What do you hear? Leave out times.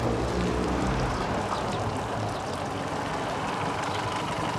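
A vintage car's engine running as the car drives up and comes to a stop, over a steady outdoor background noise.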